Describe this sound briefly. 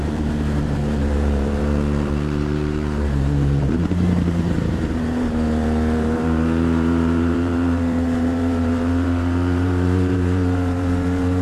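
BMW GS Adventure LC's boxer-twin engine pulling up a mountain road, heard from the rider's seat. Its note rises and falls with the throttle and breaks off briefly several times before climbing again.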